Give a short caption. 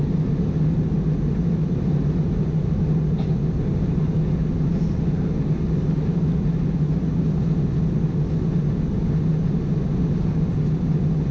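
Cabin noise inside an Airbus A320-211 with CFM56-5A engines in flight during descent: a steady, loud low drone of engine and airflow noise that does not change.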